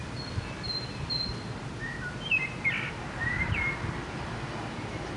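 Birds chirping in short, scattered calls and brief whistles over a steady low background rumble of outdoor noise.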